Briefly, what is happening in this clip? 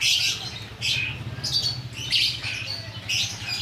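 A flock of caged lovebirds chirping and squawking together.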